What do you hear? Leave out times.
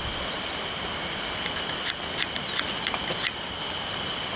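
Outdoor ambience dominated by a steady, high-pitched insect drone.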